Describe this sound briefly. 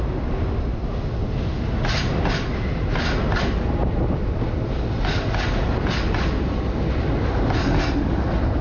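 Izuhakone Railway electric train pulling out and passing.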